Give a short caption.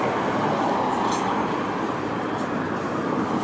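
Road traffic on a multi-lane city street: a continuous rush of cars driving past, swelling and easing as vehicles go by.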